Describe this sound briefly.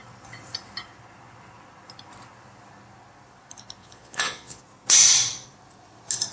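Irregular metallic clinks and knocks as iron stock, tongs and a hammer are handled against a steel anvil, not a steady run of hammer blows.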